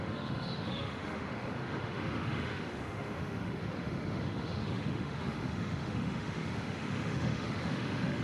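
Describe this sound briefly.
A car driving at road speed, with steady road and tyre noise. A few short bird chirps come through now and then.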